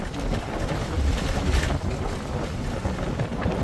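Steady low rumbling vehicle noise of a bus running.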